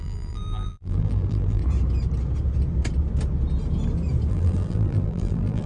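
Semi-truck tractor unit's diesel engine running steadily under way, a deep low rumble heard inside the cab, with a couple of sharp clicks about three seconds in. The first second, before a cut, carries short steady beeping tones over the engine.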